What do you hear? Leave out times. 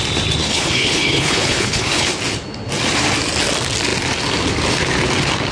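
Plastic bag crinkling and rustling as the dried herbs and roots inside it are handled.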